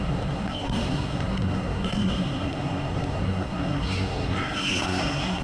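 Volleyball play on a wooden gym court: a sharp knock of the ball about a second in and two more near the end, with sneakers squeaking on the floor, over steady hall noise.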